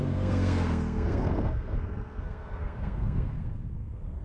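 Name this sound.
motorcycle exhaust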